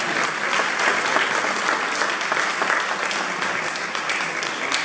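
Audience applauding: dense, even clapping from a crowd.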